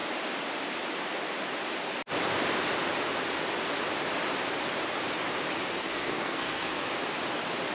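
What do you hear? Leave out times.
Steady rushing of a mountain stream.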